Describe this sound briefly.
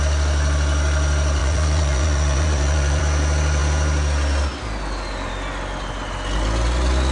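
Diesel engine of a Cat/DJB articulated dump truck running at a steady idle.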